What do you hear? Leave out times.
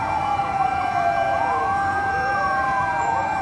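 Several fire truck sirens sounding together.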